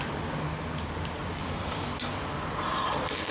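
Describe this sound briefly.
Close-up sounds of a person eating king crab: wet chewing and biting with many sharp clicks and cracks as the crab leg shell is handled and pulled apart.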